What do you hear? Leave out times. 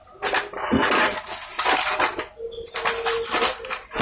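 Metal parts clinking, tapping and scraping in several short irregular bursts as valve-train parts are fitted into an aluminium motorcycle cylinder head and the head is handled.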